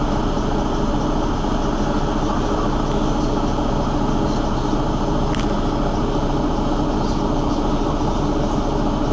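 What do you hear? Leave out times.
Mercedes-Benz Citaro city bus idling at a stop, a steady diesel rumble with a faint steady tone.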